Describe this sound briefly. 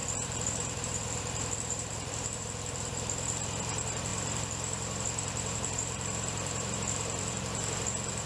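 1967 Volkswagen Beetle's air-cooled flat-four engine idling steadily.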